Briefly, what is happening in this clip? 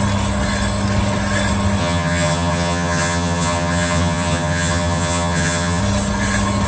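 Electric drum coffee sample roaster running steadily with a low motor and fan hum and a faint regular pulse, as the beans tumble through the late stage of the roast just before first crack.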